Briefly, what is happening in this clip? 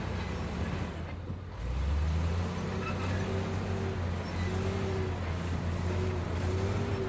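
Heavy diesel engines of earthmoving machinery running, their low note shifting several times as the load changes.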